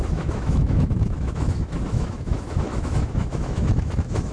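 Wind buffeting the microphone: a loud, uneven rumble with no steady rhythm.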